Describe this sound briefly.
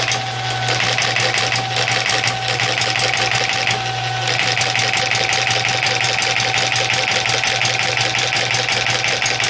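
Homemade model hit-and-miss flywheel engine firing regularly while an electric motor turns it by a belt.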